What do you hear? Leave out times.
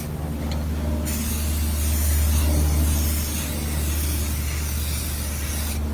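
Aerosol can of matte spray paint hissing in bursts with short breaks, over a steady low hum.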